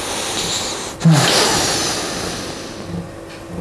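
A man drawing a breath and then letting out a long, audible sigh about a second in that trails off over a second or so.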